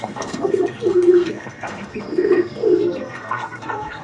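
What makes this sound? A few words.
pigeon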